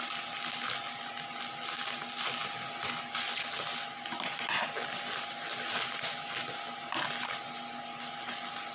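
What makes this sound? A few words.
bubble wrap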